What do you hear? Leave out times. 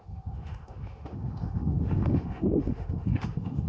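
An Axial SCX10 Pro RC rock crawler clambering over loose rock, its tyres scrabbling and small stones clicking and knocking.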